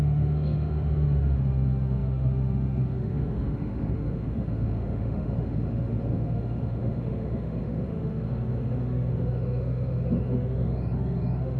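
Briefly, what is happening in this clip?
Diesel engine of an ÖBB class 5022 diesel multiple unit running under load, heard inside the passenger cabin as the railcar pulls away and gathers speed, with rumbling wheel and running noise.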